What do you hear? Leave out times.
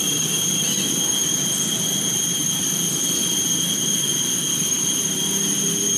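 Insects calling steadily: a continuous high-pitched drone that holds the same pitch throughout, over a faint low background noise.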